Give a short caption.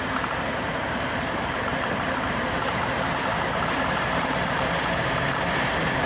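Union Pacific diesel-electric locomotives heading a double-stack container train come closer and pass at close range. Their engines run steadily and grow louder throughout.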